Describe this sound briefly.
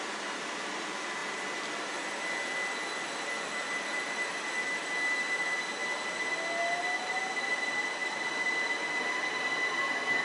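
Southern electric multiple-unit passenger train pulling away from the platform, with a steady electric hum and hiss.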